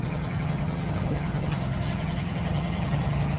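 An engine idling steadily: a low, even, pulsing hum.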